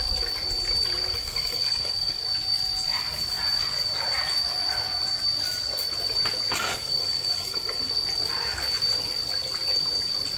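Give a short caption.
Water running and trickling, with a steady high-pitched tone throughout and a few sharp clicks.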